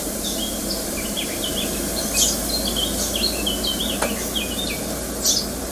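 Small songbirds chirping in many quick, short notes over a loud, steady background rush. The sound starts abruptly just after the beginning and cuts off suddenly near the end.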